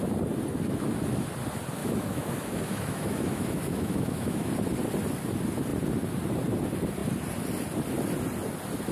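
Small sea waves breaking and washing in at the shoreline, with wind buffeting the microphone.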